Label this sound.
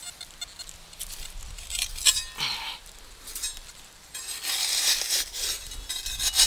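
pinpointer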